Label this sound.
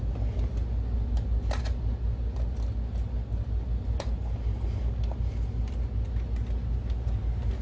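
screwdriver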